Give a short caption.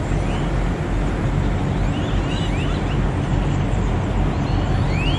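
A huge flock of great-tailed grackles calling all at once: a dense din of chatter crossed by many sharp, rising and falling whistles.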